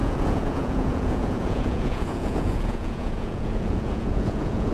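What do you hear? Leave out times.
Heavy wind buffeting on the microphone of a motorcycle at Autobahn speed.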